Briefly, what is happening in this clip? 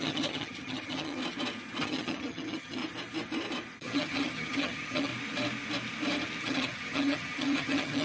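A homemade 3D printer's stepper motors buzzing and whining in short, shifting tones as the print head moves through its print, with a few brief louder notes, over a steady hiss.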